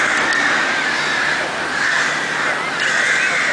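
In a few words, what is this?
crow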